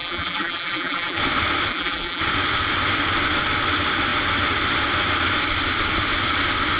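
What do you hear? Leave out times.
Steady rush of wind on a GoPro camera's microphone mixed with the hiss of skis sliding over snow during a descent. A few sharp knocks stand out.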